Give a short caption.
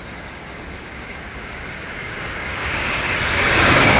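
A Tokaido Shinkansen high-speed train passing at speed.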